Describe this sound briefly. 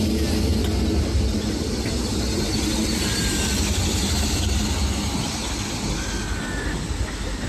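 British Rail Class 313 electric multiple unit running along the platform past the listener, a low rumble of wheels on rail swelling and fading. A few sharp wheel clicks come around the loudest moment, and a steady motor hum follows as the rest of the train goes by.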